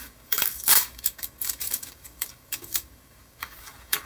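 Clear plastic case of a pen-type pH tester being handled and opened: a cluster of sharp plastic clicks and knocks about half a second in, then lighter scattered ticks and taps.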